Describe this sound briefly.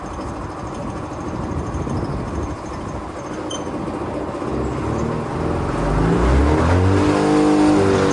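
Two-stroke engine of a 1978 Polaris Cobra 440 snowmobile running and growing steadily louder.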